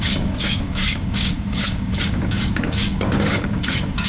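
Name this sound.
stirring pot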